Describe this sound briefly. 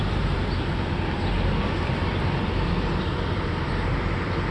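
Steady outdoor background noise with a low hum.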